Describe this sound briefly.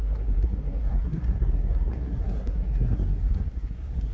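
Mitsubishi Pajero V80 driving slowly over a rough dirt track, heard from inside the cabin: a steady low rumble from the engine and tyres, with scattered knocks and rattles as the body and suspension take the bumps.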